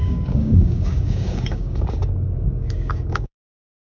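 Inside a Mazda 3's cabin while driving slowly: a low engine and road rumble with a few light clicks and knocks, ending abruptly about three and a half seconds in.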